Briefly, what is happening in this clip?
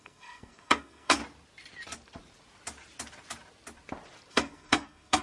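Hammer blows on the wooden frame of a bamboo chicken cage under construction.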